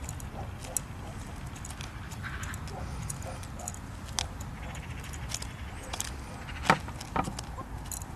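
Hens pecking seed and dried mealworms from a plastic tub: irregular sharp clicks and taps of beaks striking the feed and the plastic, with two louder taps about six and a half seconds in.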